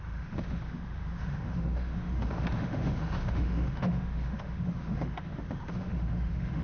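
Off-road vehicle engine running at low speed as the vehicle crawls over a rocky trail, heard from inside the cab. A steady low rumble carries frequent short knocks and rattles from the body and suspension jolting over the rocks.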